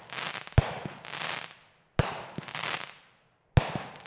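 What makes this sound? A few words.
firework cake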